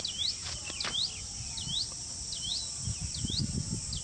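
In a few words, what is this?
insects, bird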